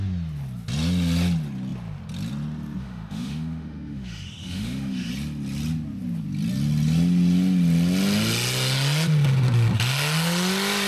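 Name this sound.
vehicle engine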